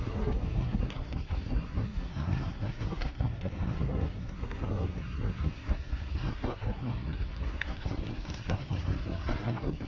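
Wind buffeting the microphone as a mountain bike rolls fast down a dirt trail, under frequent clicks and rattles from the bike and its tyres over rough ground.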